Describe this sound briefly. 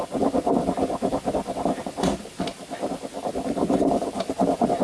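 Rapid back-and-forth scribbling over notebook paper laid on a metro token, taking a rubbing of it: a fast, steady run of scratchy strokes.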